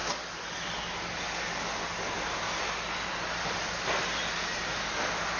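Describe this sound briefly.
Electric RC stadium trucks with 13.5-turn brushless motors racing on an indoor dirt track: a steady mix of motor whine and track noise.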